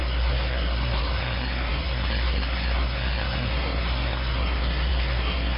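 Steady electrical mains hum with its overtones and a faint higher steady tone, over an even hiss.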